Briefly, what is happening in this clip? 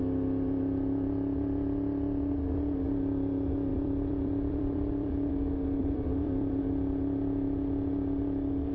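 Motorcycle engine running at a fairly steady speed.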